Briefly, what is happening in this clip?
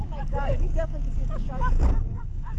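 Women laughing and exclaiming in short, rising-and-falling bursts over a steady low rumble.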